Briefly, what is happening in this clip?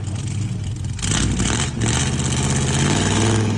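Pickup truck engine revving hard under load, its pitch rising and falling as it strains to tow a heavy truck on a strap, with knocks and rattles along the way.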